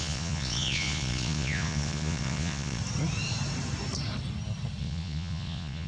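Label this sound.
animal calls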